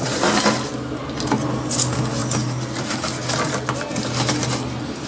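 Jars being handled and shifted in a cardboard box: scattered light clicks, taps and scraping rustles, a couple of sharper taps about two seconds in and near the end, over a steady low hum.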